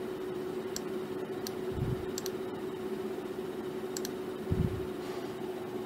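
Computer mouse clicking about five times, each click a sharp press-and-release pair, spaced irregularly, over a faint steady hum, with a couple of soft low thumps.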